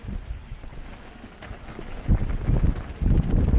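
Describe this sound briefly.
Wind buffeting the microphone of a camera on a descending mountain bike, with the rattles, knocks and thumps of the bike running fast over a rough dirt downhill trail.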